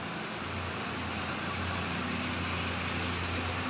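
An engine running steadily at idle, a low even hum over a broad wash of street noise.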